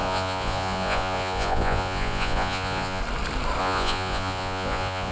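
Steady rain and wind noise, with a few scattered light ticks and a louder knock about one and a half seconds in.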